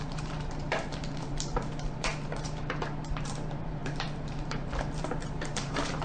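Clear plastic blister packaging of a figure crinkling and clicking as it is handled, in scattered irregular sharp crackles over a steady low hum.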